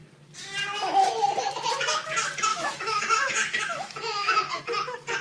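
A baby laughing in repeated giggling bursts, starting about half a second in and running on without pause. A short hiss comes right at the start.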